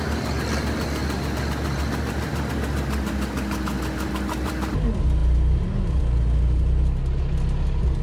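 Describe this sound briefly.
Sherp all-terrain vehicle's diesel engine running steadily as its huge low-pressure tyres churn through a shallow stream, with water splashing.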